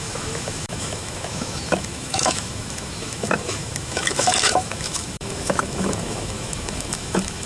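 Dry split firewood sticks knocking and clattering as they are handled and laid in a clay stove: scattered sharp knocks, the sharpest a bit under two and a half seconds in and a short run of them around four and a half seconds in.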